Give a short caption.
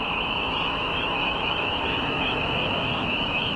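Dense chorus of spring peepers at a wetland: many high, short rising peeps overlapping into one continuous, steady wall of sound.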